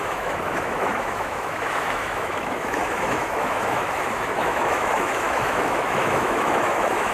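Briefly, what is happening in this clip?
Small sea waves washing against shoreline rocks.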